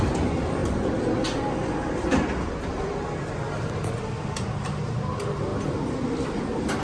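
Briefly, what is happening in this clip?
Schindler hydraulic elevator's sliding doors standing open as the car is entered, over a steady low hum.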